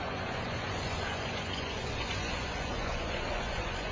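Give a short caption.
Steady street noise of cars driving past.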